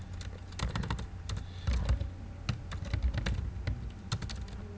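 Computer keyboard being typed on: quiet, irregular key clicks as a line of code is entered.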